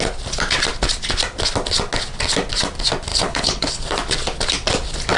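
A deck of tarot cards shuffled by hand: a quick, irregular run of papery card clicks and slaps, with a louder slap near the end.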